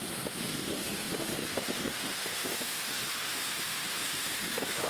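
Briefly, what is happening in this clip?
Wind blowing across the camera's microphone, a continuous rushing noise that swells and eases in gusts.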